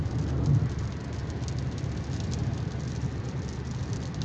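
Car driving at highway speed in rain, heard from inside: a steady low road and wind rumble, with raindrops ticking on the windscreen.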